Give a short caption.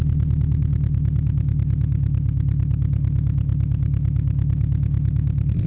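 Subaru Legacy turbo's flat-four engine heard at the exhaust tailpipe, idling steadily.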